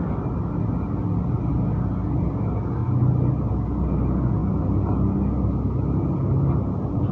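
Steady low rumbling background noise with no clear single event.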